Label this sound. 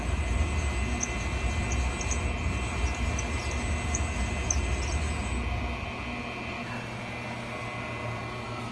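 CNC mill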